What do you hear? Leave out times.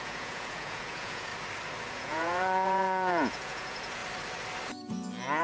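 Cows mooing.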